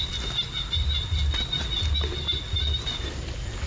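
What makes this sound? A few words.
insect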